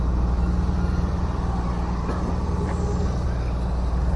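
A machine running with a steady low hum; the hum thins out about three seconds in.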